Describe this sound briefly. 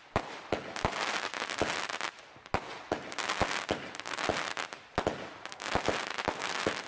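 Weco 7765 Magisterial fireworks battery (cake) firing a long run of shots.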